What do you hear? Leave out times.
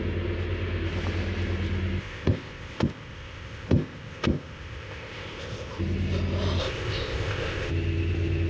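Semi truck's diesel engine idling steadily.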